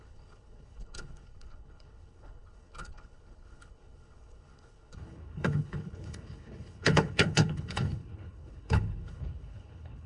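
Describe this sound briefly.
Handling noise while taking out an amplifier module: scattered clicks as plastic wire-harness connectors are unplugged.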